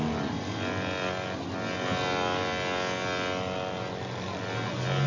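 Bench polishing motor running with a steady hum while its buffing wheel rubs against the plastic lens of a car headlight, polishing the fogged lens clear.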